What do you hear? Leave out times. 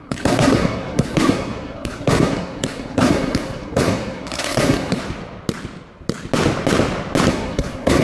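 Svea Fireworks aerial fireworks going off in rapid volleys: a dense string of sharp bangs and cracks from bursting shells. There are brief lulls a few times between volleys.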